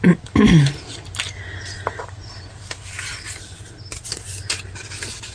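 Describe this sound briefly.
Light paper rustling and small taps as paper and cardstock journal pages and a paper envelope are handled.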